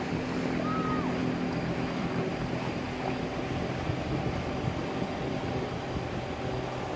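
A steady low engine drone, a hum of several even tones, with a short high chirp about a second in.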